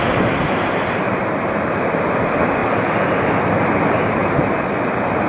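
Sea surf breaking and washing on shoreline rocks, a steady rushing noise.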